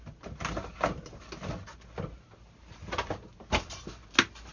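Scattered light knocks and clicks of kitchen items being handled and moved about in a small room, with two sharper clicks near the end.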